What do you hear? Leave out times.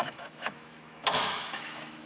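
Plastic retaining clips of a Fiat 500 door trim panel snapping free one after another as the stiff panel is levered and pulled off the door. There are about eight sharp cracks, two of them louder with a brief rattle of the plastic panel.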